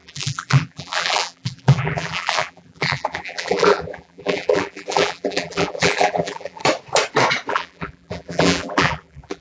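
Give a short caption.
Cardboard hockey card box being opened and its foil-wrapped packs pulled out and stacked, an irregular run of crinkling, rustling and cardboard scuffs.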